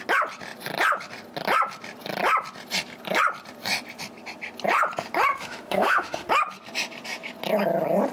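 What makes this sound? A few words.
dog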